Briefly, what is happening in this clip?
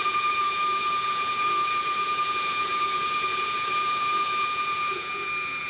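High-speed milling spindle with a small end mill cutting a pattern into a brass plate: a steady whine with high cutting hiss.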